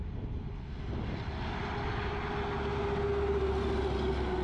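Freightliner Columbia semi-truck's diesel engine approaching, growing louder, with a steady droning note that sinks slightly in pitch in the second half.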